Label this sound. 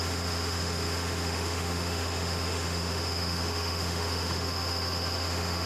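tractor engine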